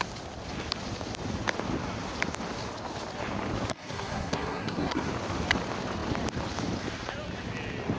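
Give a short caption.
Wind rushing over the microphone of a moving skier's camera, with the hiss and scrape of skis sliding on snow and scattered sharp clicks.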